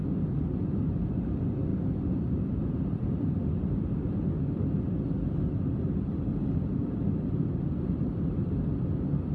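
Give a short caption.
Steady low roar of an Airbus A320's engines and rushing air, heard from inside the passenger cabin in flight.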